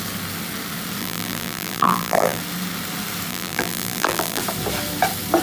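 A spatula scraping and knocking in a non-stick pan as ground roasted makhana is stirred into mashed banana frying in ghee, over a faint steady sizzle. The scrapes and knocks start about one and a half seconds in and come irregularly.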